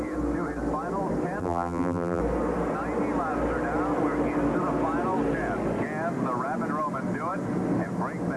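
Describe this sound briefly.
Engines of a field of modified stock cars running on an oval track, their pitch rising and falling as the cars pass and change speed. The sound is dull and muffled, with almost no treble, with voices underneath.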